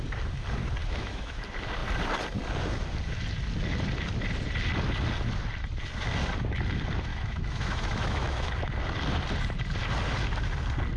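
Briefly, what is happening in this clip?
Wind rushing over a GoPro's microphone while skiing downhill, with skis sliding over snow. The noise runs loud and unsteady, with a low rumble.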